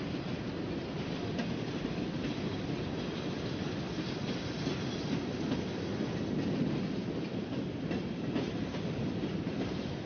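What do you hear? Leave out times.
Empty CSX coal hopper cars of a freight train rolling past at a steady speed: a continuous low rumble of steel wheels on rail with clickety-clack over the rail joints.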